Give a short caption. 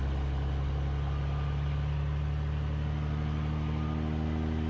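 Caterpillar C-15 diesel of a loaded Kenworth T800 end-dump truck pulling on the highway, heard from inside the cab.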